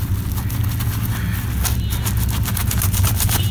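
Wet, soapy cloth being rubbed and scrubbed together by hand in a tub of sudsy water: a continuous run of irregular squelching and crackling of lather and wet fabric.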